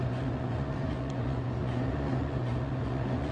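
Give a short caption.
Amtrak P42DC diesel locomotive's V16 engine running with a steady low drone as the locomotive eases up to the train to couple on.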